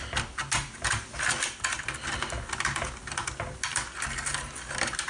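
Irregular light clicks and taps of a circuit board and small plastic parts being handled and pressed into place in the open plastic housing of a Roborock S7 robot vacuum.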